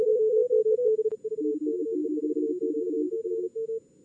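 Fast Morse code (CW) from a contest practice simulator: rapidly keyed tones at a few slightly different pitches, with two stations sending over each other for a couple of seconds, above faint hiss filtered to a narrow band. The keying stops just before the end.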